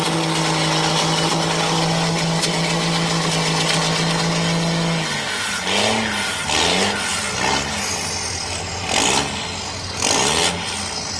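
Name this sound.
truck engine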